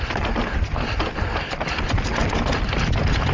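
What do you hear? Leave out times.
Wind buffeting the microphone over the clatter of an electric mountain bike going fast down a rough trail, with many sharp knocks and rattles from the bike and tyres on rocks.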